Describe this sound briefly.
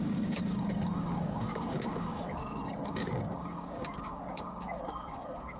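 A car rolling over on the road ahead: a string of sharp knocks and clatter over a steady vehicle drone.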